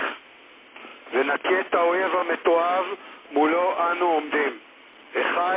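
Speech only: a voice delivering a foreign-language address in short phrases with pauses of about a second, thin and narrow-sounding like a radio or phone line.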